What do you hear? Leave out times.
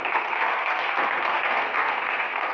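Audience of diners applauding.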